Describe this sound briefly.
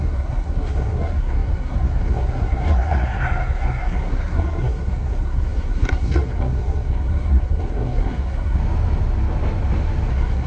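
Kishu Railway KR301 single-car diesel railcar rumbling along at a slow crawl, its engine and running gear giving a steady low drone.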